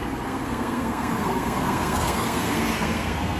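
A car driving along the street, a steady hum of engine and tyres that grows a little louder toward the middle and eases off a little near the end.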